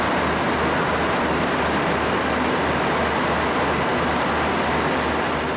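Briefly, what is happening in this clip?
Train running: a steady rushing noise with a fast, regular low pulsing underneath.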